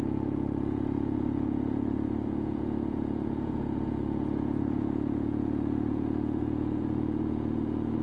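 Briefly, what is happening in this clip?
A vehicle's engine running steadily while driving along the road.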